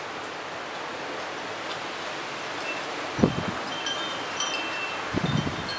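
Storm wind rushing through trees, with wind chimes tinkling from about halfway through. There are a couple of low thumps near the middle and toward the end.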